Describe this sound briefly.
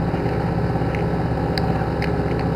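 A chicken eggshell being pried apart by hand, giving a few faint clicks over a steady low hum.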